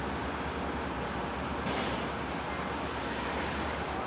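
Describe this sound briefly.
Brødrene Aa 42 m carbon-fibre catamaran ferry's engines and waterjets running steadily while holding at the berth, the jets churning water at the stern. A constant low hum under an even wash of noise.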